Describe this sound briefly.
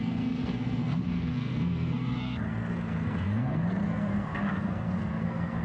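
Vehicle engines running steadily, with the diesel engine of a John Deere 6430 tractor lifting a wrecked banger car on a chain.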